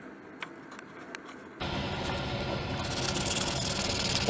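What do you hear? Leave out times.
Abrasive scraping on a wooden knife handle worked by hand, in irregular strokes over a steady low hum.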